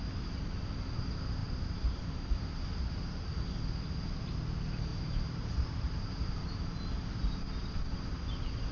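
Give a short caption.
An insect trilling steadily on one high tone, over a continuous low rumble.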